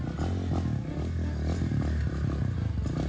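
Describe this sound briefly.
Dirt bike engine running and revving unevenly as the bike is ridden, its revs rising and falling. The engine was soaked with water in a wash, and the owner fears it is nearly ruined.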